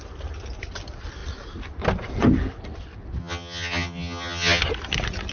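Keys jangling among a few scattered clicks and knocks, as the car's key is brought to the ignition.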